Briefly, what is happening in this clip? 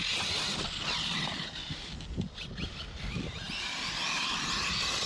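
Arrma Mojave RC truck's electric motor whining up and down as it is throttled on and off across grass, with tyre and scrape noise and a low rumble underneath.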